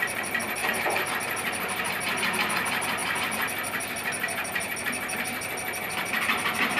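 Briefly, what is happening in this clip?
Scroll saw with a wooden upper arm running, its blade chattering rapidly up and down as it cuts a curve in a wooden board.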